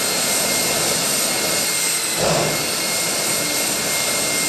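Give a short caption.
Jet engine of a jet-powered Kenworth drag truck running steadily, loud, with a steady high whine over the rush of exhaust.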